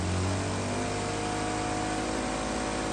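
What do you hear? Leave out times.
Small single-cylinder four-stroke kart engine running on diesel ignited by a trickle of hydrogen through its spark plug, spinning the rear wheel.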